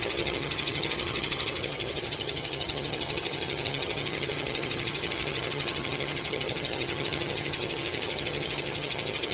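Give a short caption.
Helicopter engine and rotor running steadily, with a constant high-pitched whine over the noise.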